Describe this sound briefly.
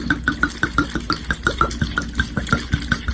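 Red wine glugging as it is poured into a tall glass jar packed with sliced fruit.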